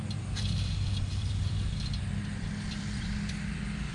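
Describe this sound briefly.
Small electric cement mixer running steadily: a constant motor hum under the hissing rattle of dry dirt and wax tumbling in the turning drum while the clumps are broken up.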